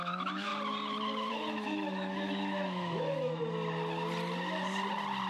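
Stunt motorcycle's engine held at high, fairly steady revs with slight rises and dips, with tyre skid noise on the asphalt as the bike is ridden through a stunt; right at the end the revs drop sharply.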